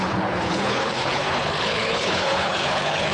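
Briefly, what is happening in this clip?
Engines of several prototype race cars running at racing speed as a group passes through the corners, their mixed engine notes wavering steadily with no let-up.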